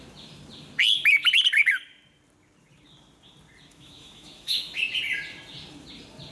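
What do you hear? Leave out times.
Red-whiskered bulbul singing.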